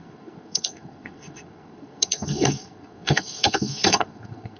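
Computer keyboard typing: a few separate keystrokes, then a quick run of several about three seconds in, as a dimension value is typed into CAD software, with a soft hiss between the clicks.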